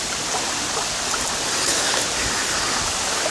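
Steady rush of shallow water running over a sandy shore.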